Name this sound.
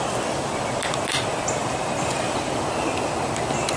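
ambience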